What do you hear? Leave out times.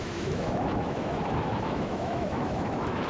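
Tropical-storm wind buffeting the microphone in a steady, heavy rumble, over the wash of breaking surf.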